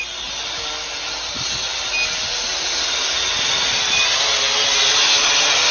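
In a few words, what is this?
drone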